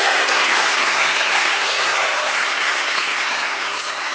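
Audience applauding, with a couple of short voiced cheers early on and midway; the clapping eases slightly toward the end.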